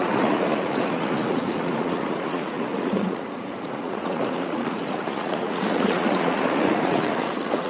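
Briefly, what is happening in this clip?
Water washing and lapping against a rocky shore in a steady rush that swells and eases, with a few brief sharp clicks.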